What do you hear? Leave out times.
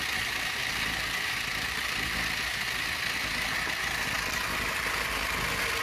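Large 3D-printed pulse motor driven at 24 volts, running steadily at speed with a rattly whir.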